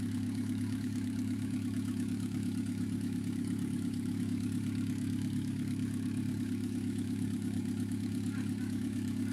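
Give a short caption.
Chevrolet Niva petrol engine, built up to two litres, idling steadily with an even, unchanging hum.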